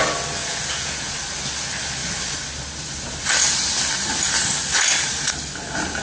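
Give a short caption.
Squid pieces hissing and sizzling in a hot nonstick pan as they give off their water and steam.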